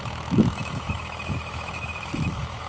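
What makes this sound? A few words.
tractor engine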